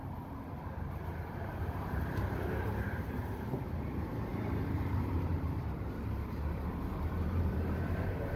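Steady street traffic: the engines of cars and motor tricycles running on a wet road, with a continuous low rumble.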